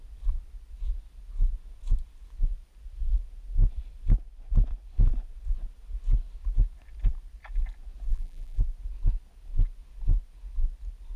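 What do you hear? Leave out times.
Footsteps of someone walking with the camera.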